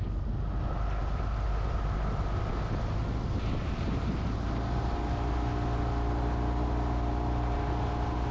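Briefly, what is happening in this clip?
Outboard motor on a small inflatable boat throttled up gradually to get on plane.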